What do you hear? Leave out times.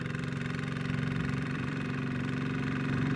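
Single-cylinder diesel engine of a two-wheel walking tractor running under load as it hauls a loaded trailer.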